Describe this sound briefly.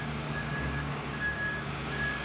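Asphalt distributor truck's engine running steadily.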